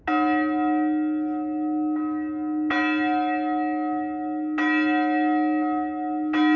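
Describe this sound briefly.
Church bells swinging in full peal (plenum), heard from inside the belfry. A few knocks come first.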